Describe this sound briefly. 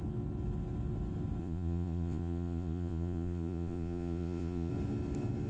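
Boeing 737's CFM56 turbofan engines heard from inside the cabin over the wing during the takeoff roll.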